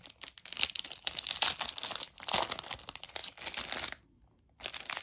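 Packaging crinkling and rustling as board-game components are unpacked and handled. It stops briefly near the end, then gives one more short burst.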